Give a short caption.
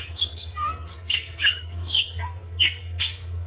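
Bird calls in three separate clips. First a Bali myna gives loud whistled calls, swooping in pitch, and harsh squawks over a steady low hum.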